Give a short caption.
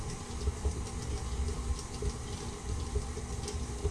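Electric stand mixer running steadily, its flat beater creaming butter and sugar in a stainless steel bowl, beating the mixture until fluffy.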